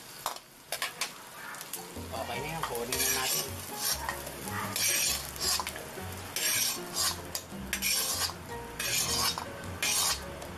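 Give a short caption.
Metal spatula scraping and tapping against an aluminium wok, stir-frying sliced carrots, red bell pepper and onion in a little hot oil, with a light sizzle under the strokes.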